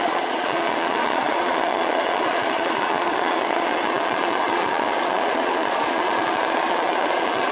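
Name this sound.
passenger train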